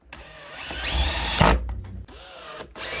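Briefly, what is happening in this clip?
Power drill running in short bursts.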